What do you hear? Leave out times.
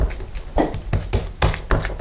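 A hand pressing and patting raw minced-meat kebab mixture firmly into an enamel tray: a run of irregular soft pats and clicks.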